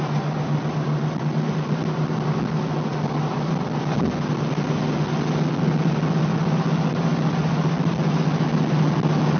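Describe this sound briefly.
Car engine droning steadily at highway cruising speed, with tyre and wind noise, heard from inside the cabin.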